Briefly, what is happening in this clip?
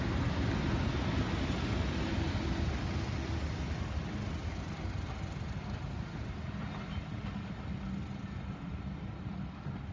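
BR Class 14 diesel-hydraulic locomotive D9521 runs slowly past close by.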